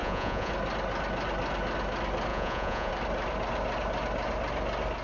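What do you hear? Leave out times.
Komatsu WA420-1 wheel loader's diesel engine running steadily close by, with a faint steady whine over it.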